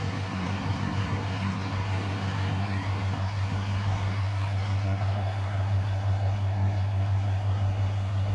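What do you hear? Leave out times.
Heavy farm tractor engines running at a steady pitch, a deep even drone with no revving or stops.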